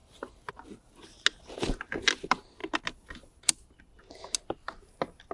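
Irregular sharp clicks and light knocks as a fabric storage basket is pushed and snapped onto the rear frame of a plastic stroller wagon.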